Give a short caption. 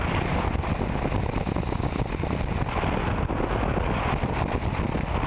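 Steady wind rush and road noise of a touring motorcycle cruising at highway speed, with wind buffeting the microphone.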